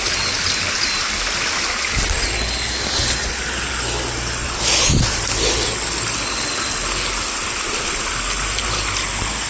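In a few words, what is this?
stream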